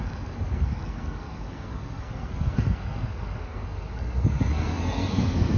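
Road traffic on a residential street: cars driving past, with one passing close and louder near the end.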